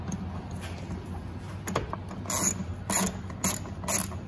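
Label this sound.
ratchet wrench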